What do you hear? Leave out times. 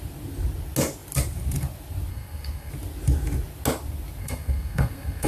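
Small metallic clicks at irregular intervals, a dozen or more sharp ones scattered through, from a short hook pick working the pin stack of a euro-profile cylinder lock held under tension from a tension wrench, over a low handling rumble.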